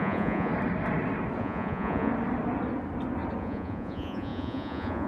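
Steady rushing rumble of distant engine noise, slowly fading.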